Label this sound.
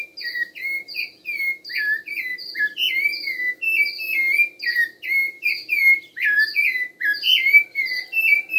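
thrush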